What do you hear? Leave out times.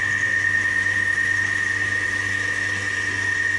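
Pipeline milking machine's vacuum pump running steadily: an even, high-pitched whine over a low hum.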